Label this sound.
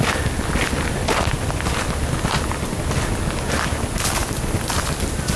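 footsteps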